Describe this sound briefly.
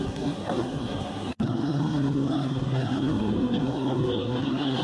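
A vehicle engine running steadily, with voices around it.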